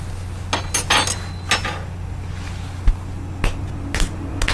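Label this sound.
clicks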